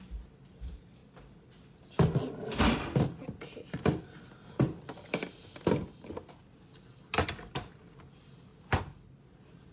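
Dishes and food containers being handled and set down on a table: a series of knocks and clunks, the loudest about two seconds in, with a brief rustle or scrape around two and a half seconds in.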